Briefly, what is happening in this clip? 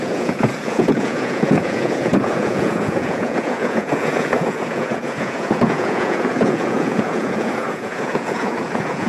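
Alpine slide sled running down the track.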